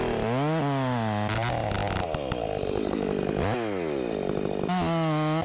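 Two-stroke Stihl chainsaw revving up and down several times as it cuts through the trunk of a felled dead tree. It holds high revs briefly near the end before dropping back.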